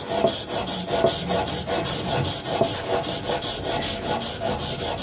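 Stanley hand-plane blade being honed on a wet sharpening stone: steel scraping on stone in quick back-and-forth strokes, about two or three a second.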